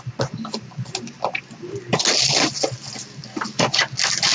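Foil-wrapped trading card boxes being handled and unwrapped: crinkling foil and plastic wrap with light taps and clicks of cardboard, loudest in crinkles about two seconds in and again near the end.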